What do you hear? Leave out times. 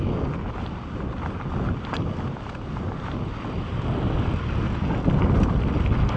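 Wind rushing over the microphone and mountain-bike tyres rumbling over rocky dirt singletrack on a fast descent, with scattered clicks and rattles from the bike.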